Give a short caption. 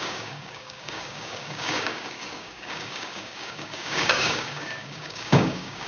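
Bubble wrap and plastic packaging rustling and crinkling in bursts as a part is unwrapped by hand.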